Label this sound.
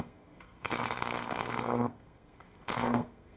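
electric arc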